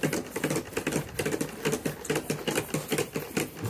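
Calves drinking milk from a feeder, a quick rhythmic run of sucking and slurping sounds.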